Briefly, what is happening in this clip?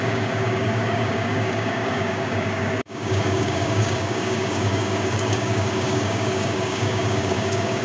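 Steady whir and hum of a kitchen exhaust fan running.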